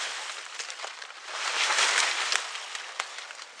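Brush and leaves rustling as branches are pushed aside by hand, swelling to its loudest about two seconds in, with small twig crackles throughout.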